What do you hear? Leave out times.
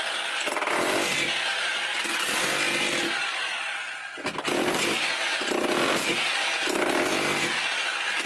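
Electric demolition hammer chipping up a tiled floor and the packed soil beneath it. It runs in long loud stretches with several brief stops.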